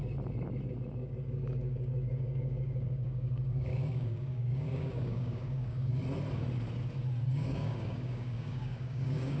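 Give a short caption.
1970 Ford Torino GT's 351 Cleveland four-barrel V8 driving past.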